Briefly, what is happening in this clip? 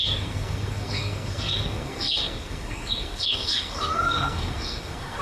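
Small birds chirping.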